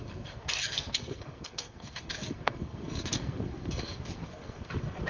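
Bulldogge puppies chewing frozen raw fish, with irregular sharp crunches and clicks, the loudest a cluster about half a second in.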